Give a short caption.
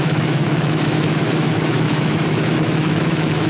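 A P-61 Black Widow's twin Pratt & Whitney R-2800 radial engines running at low power while taxiing: a steady propeller drone over a hiss.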